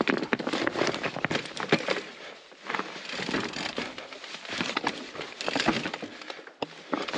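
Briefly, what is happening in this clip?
Mountain bike rolling over loose volcanic rock and stones: tyres crunching on the scree, with irregular clicks, knocks and rattles from the bike and a couple of brief lulls.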